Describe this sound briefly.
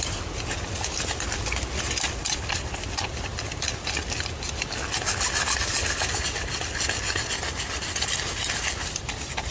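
Foil food pouch and sachet packaging crinkling and rustling, with scratchy rubbing and small clicks, as chocolate drink powder is tipped in and mixed into the pudding. A steady low rumble runs underneath.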